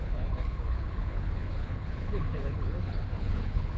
大安區古莊里, Taipei City - Walking through the park
Walking through the park, Traffic Sound